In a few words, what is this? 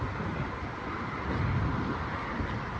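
wind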